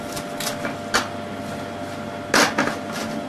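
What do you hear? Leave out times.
Scattered clicks and knocks of kitchen handling, a knife cutting radish greens on a plastic tray and the knife being set down, over a faint steady hum.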